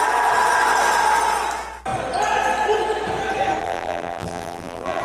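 Natural sound of a basketball game in a gym: voices murmuring around a large hall and a basketball bouncing on the hardwood court. The sound cuts out abruptly about one and a half seconds in and resumes.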